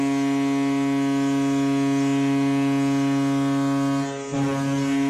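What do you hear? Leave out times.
A loud, steady horn blast holding one chord of several pitches.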